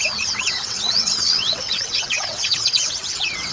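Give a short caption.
A flock of white-eyes (pleci) chirping together, many quick high twittering calls overlapping without pause, over the steady trickle of running water.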